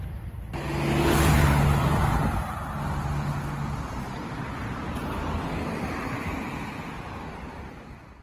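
Road traffic: starting about half a second in, a car passes close by, its engine hum loudest about one and a half seconds in, then steady traffic noise that fades out near the end.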